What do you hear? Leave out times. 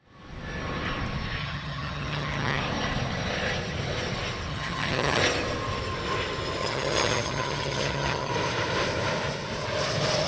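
Gulfstream IV business jet's twin Rolls-Royce Tay turbofans on landing approach.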